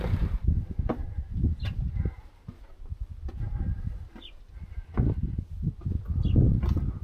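Footsteps climbing concrete steps, heard as irregular low thuds and scuffs, with a few short high chirps. A hiss at the start cuts off about half a second in.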